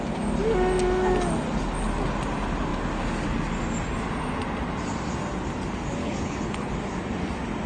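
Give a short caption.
Steady road traffic: cars and a lorry driving past on the roadway.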